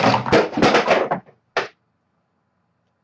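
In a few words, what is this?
human voice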